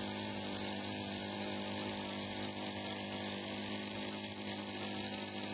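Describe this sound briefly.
Miniature vertical brass steam engine running fast on compressed air at about 3 to 9 psi: a steady, rapid buzz of exhaust beats over a high hiss of escaping air.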